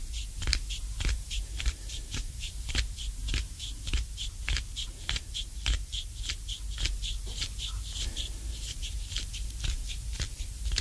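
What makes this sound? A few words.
foot massage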